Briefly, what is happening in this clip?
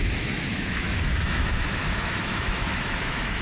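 Small surf breaking and washing up a sandy beach.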